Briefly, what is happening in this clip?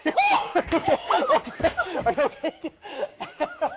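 Several people laughing hard in fits and bursts.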